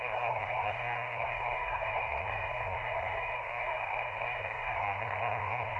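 Elecraft KX2 ham transceiver receiving on single sideband: a steady hiss of band noise squeezed into a narrow telephone-like band, with a weak distant station's voice faint in the noise. A low steady hum sits underneath.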